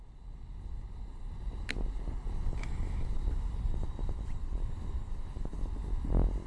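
Wind buffeting the camera microphone as a loud, uneven low rumble, with a couple of sharp clicks about one and a half and two and a half seconds in.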